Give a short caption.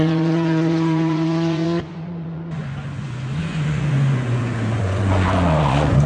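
Rally car engines at high revs.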